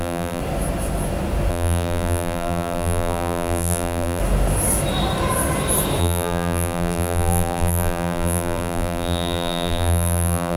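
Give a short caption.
A steady low rumble of background noise, with faint intermittent scratches and taps of chalk writing on a blackboard.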